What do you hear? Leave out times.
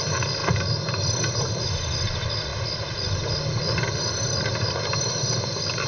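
Night ambience of crickets chirping steadily in even, fast pulses over a faint low rumble.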